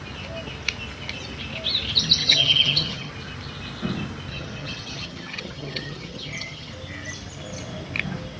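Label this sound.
bird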